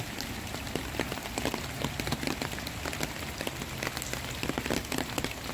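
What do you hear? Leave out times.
Heavy rain falling steadily, with many sharp, close raindrop impacts pattering over the hiss.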